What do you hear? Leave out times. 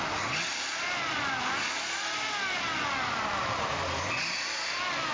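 1966 Ford Mustang's modified 302 small-block V8, built to over 420 hp, idling steadily.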